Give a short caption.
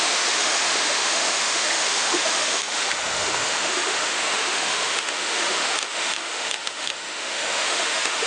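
Steady rushing of a waterfall cascading over rock.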